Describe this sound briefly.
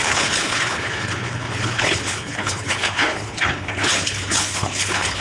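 Hydraulic excavator demolishing a wood-frame house: the machine's engine drones steadily underneath while its bucket and arm break into the structure, with repeated cracking and splintering of timber, crashes of falling debris and breaking glass.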